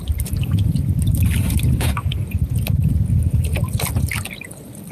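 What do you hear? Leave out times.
Water lapping and dripping against a small wooden outrigger boat, with scattered small clicks and knocks.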